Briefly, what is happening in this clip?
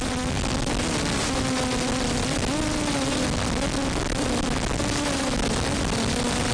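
Zabo 250 quadcopter's motors and propellers whining over a loud steady noise, the pitch wavering up and down with throttle.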